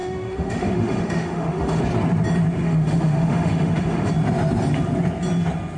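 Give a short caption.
Railroad level-crossing warning bell ringing in a steady, even rhythm while Randen streetcars run through the crossing.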